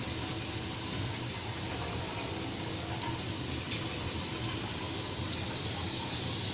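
Steady hiss of a gas stove burner, with a honey-and-ginger mixture heating in a small steel pan held over the flame.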